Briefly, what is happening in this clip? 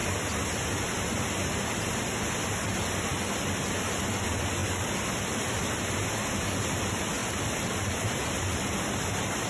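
Steady rush of a mountain stream's water spilling over stone ledges and small falls.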